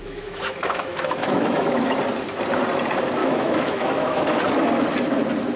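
Scrap debris clattering and rustling as it is handled and tossed, with the loudest clatter about four and a half seconds in.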